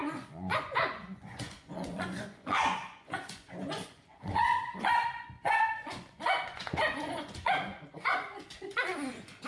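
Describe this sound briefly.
Dogs play-fighting, a Standard Schnauzer and two toy poodles, barking over and over in short sharp barks.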